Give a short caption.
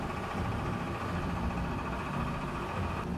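Fishing boat's engine running steadily, a loud low drone with water and hull noise over it.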